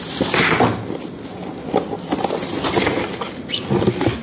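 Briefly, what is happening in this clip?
Tangled copper wire windings from scrapped ballasts rustling as a handful is handled and dropped into a fibre drum, with a string of light clicks.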